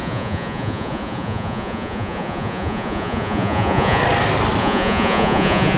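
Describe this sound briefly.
Diesel engine of a Komatsu PC200 long-reach excavator running steadily, swelling louder several times as the machine works.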